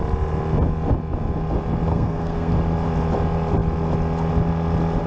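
Outboard motor pushing a small aluminum jon boat, running steadily at cruising speed. Wind buffets the microphone, and the hull knocks now and then on choppy water.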